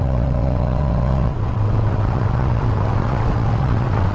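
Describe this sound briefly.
2018 Harley-Davidson Sport Glide's Milwaukee-Eight V-twin running on the road through a Bassani 2-into-1 exhaust, with wind and road noise.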